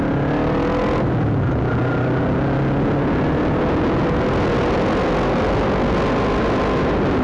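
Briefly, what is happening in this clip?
Motorcycle engine heard from on the bike: idling.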